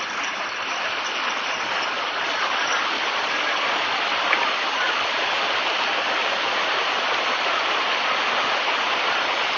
Soundscapes > Nature
Some crickets and water sound, also airplane Used my own phone to record. Enjoy!!
airplane, cricket, water